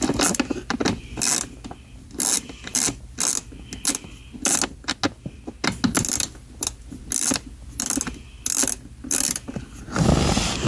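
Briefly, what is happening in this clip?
Hand ratchet with an extension and socket backing a screw out of a car's plastic heater box.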